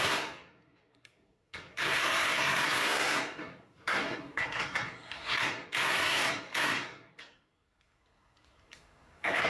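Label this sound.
impact driver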